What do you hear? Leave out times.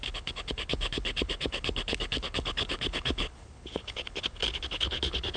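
A hand-held stone rasped quickly back and forth across a wooden shaft, grinding the wood down to sawdust. It comes in four runs of rapid scraping strokes with short pauses between.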